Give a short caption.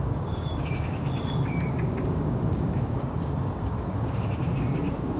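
A roosting flock of long-tailed tits giving frequent short, high, thin calls, faint over a steady low background rumble.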